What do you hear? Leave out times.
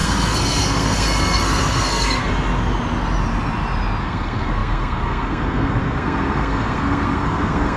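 Street traffic.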